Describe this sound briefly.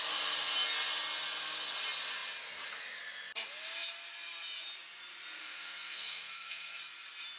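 Corded circular saw running and cutting a long straight line through a wooden sheet, a loud, steady, hissing cut.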